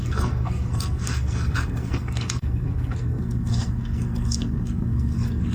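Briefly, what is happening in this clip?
A person biting and chewing crispy fried chicken close to the microphone.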